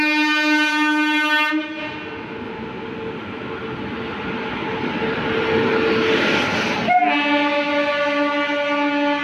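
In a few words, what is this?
train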